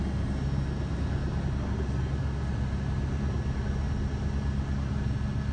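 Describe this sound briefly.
Helicopter's rotor and engine running steadily, heard from inside the cabin while it moves low over the airport ramp and settles near the ground.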